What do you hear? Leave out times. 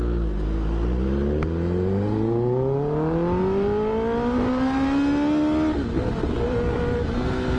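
Kawasaki ZX10R's inline-four engine pulling away.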